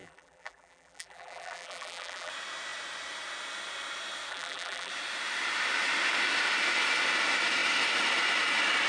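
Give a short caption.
An electric hot-air blower switched on and driving air into a burning wooden block, fanning it into a jet of flame.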